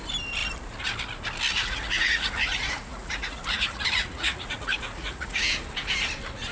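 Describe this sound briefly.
A flock of gulls calling.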